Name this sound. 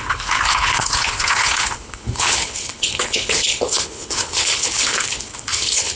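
plastic glove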